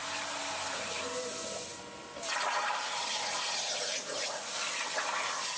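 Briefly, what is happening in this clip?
Longevity ForceCut 42i air plasma cutter cutting 16-gauge steel sheet at 20 amps on a CNC table: a loud, steady hiss of the plasma arc and air jet.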